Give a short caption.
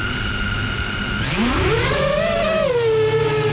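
A drone's electric motors and propellers whining steadily while it sits armed.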